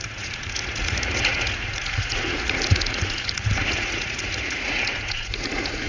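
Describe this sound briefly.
Snowboard sliding and carving over packed snow: a continuous scraping hiss that swells and fades with each turn, over a low rumble of wind on the microphone.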